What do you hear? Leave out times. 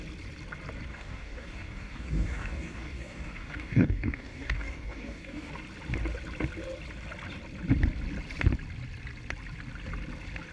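Water rushing and splashing along the hull of a Laser sailing dinghy under way in chop, with wind buffeting the microphone. Occasional sharp thumps.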